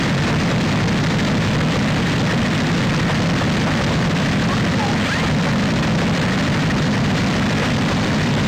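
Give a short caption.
The Napier-Bentley's 24-litre W12 Napier Lion aero engine running, very loud and steady through its short exhaust stacks.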